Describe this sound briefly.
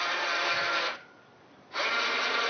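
Electric cable winch motor and gears running under load, winding in cable to lift a man of about 200 pounds standing on the lift platform.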